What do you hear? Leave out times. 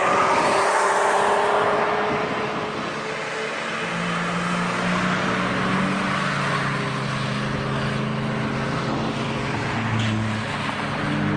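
Several Audi cars driving hard past the trackside one after another, each engine note swelling as it approaches and fading as it goes. The engine pitch holds steady at times and at others rises and falls with the throttle and gear changes.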